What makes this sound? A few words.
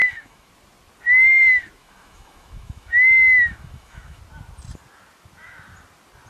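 whistle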